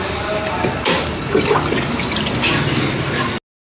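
Water being poured from a clear plastic cup into a plastic basin, splashing and dripping, with a couple of sharper splashes. The sound stops suddenly about three and a half seconds in.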